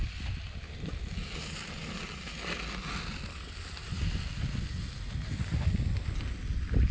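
Wind buffeting the microphone outdoors: an uneven low rumble with a faint hiss, gusting harder near the end.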